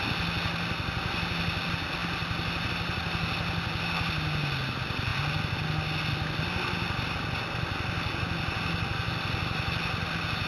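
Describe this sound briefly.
Jet ski engines running steadily at speed over open sea, with a constant rush of water and air.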